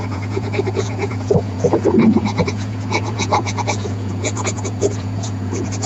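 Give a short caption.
Soft, faint strokes of a pastel pencil rubbing over velour pastel paper, many short scratches in a loose, uneven rhythm.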